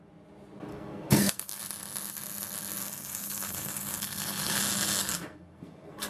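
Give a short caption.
MIG welder laying a series of short welds.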